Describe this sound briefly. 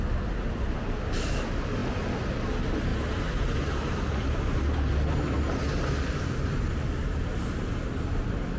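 Busy city street traffic on a wet road: a steady rumble of cars and buses passing.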